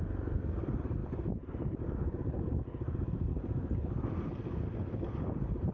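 Kawasaki KLX300's single-cylinder four-stroke engine running under way on a rocky trail, mixed with wind buffeting on the action camera's external microphone. The sound dips briefly twice, about a second and a half and three seconds in.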